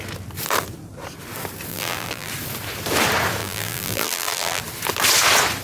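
Hands crumbling and squeezing dry, gritty red dirt in a bowl, with a crunchy, crumbling sound. A short sharp crunch comes just under a second in, and handfuls of crumbs pour back down in longer, louder crunching stretches around four and five seconds in.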